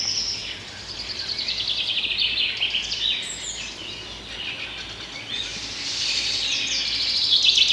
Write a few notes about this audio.
Small island on the Volga river. Massive mosquitos attack. Birds singing contest. Frogs and reptiles moving in the grass. Recorded with Tereza Mic System - Zoom F6